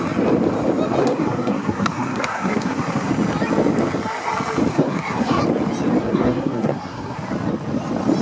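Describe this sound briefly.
Crowd of spectators talking and calling out over one another, a steady babble of many voices, with wind buffeting the microphone.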